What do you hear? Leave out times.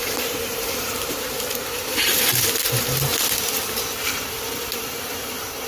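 Honeybees buzzing in a steady hum at a wild nest in a rock crevice. Scattered sharp clicks.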